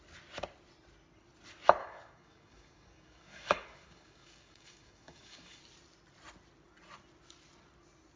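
Kitchen knife slicing through cantaloupe and striking a wooden cutting board: three sharp knocks in the first four seconds, then lighter taps of the blade on the board.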